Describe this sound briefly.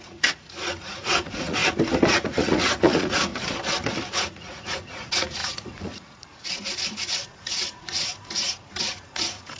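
Bark and loose outer wood being scraped and scrubbed off a bug-eaten log, the bark loosened by the insects' tunnelling so it comes away easily.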